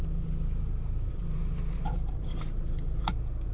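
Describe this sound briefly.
Suzuki Khyber's 993 cc three-cylinder G10 engine idling with the car standing still.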